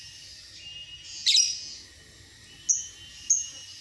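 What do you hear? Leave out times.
Caged songbird singing.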